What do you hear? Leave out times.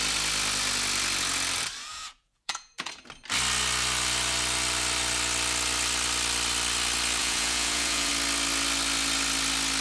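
Hilti 12V brushless impact driver hammering steadily under load while running a long screw out of a wooden stump.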